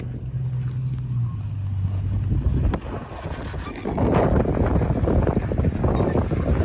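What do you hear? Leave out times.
Toyota Tacoma pickup's engine running and revving as it climbs a loose dirt slope, the pitch stepping up a few times.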